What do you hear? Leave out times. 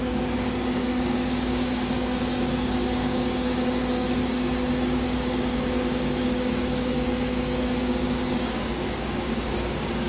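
CNC router spindle whining steadily while it cuts through plastic sheet.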